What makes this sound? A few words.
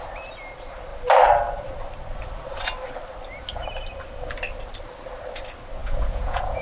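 pouring and stirring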